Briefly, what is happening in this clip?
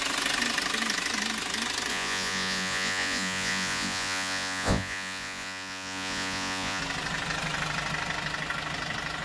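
Kia Bongo III truck's diesel engine idling steadily.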